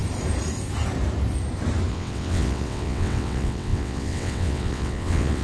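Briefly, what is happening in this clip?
Double-stack intermodal freight train of container well cars rolling past slowly, its wheels giving a steady low rumble on the rails.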